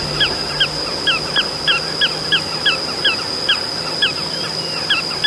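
Small pratincoles calling repeatedly: short, sharp, downward-slurred notes, about three a second, over a steady high-pitched insect drone.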